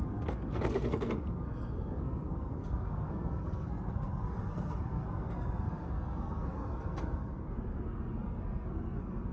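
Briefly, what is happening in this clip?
Steady cabin noise of an Airbus A380 airliner.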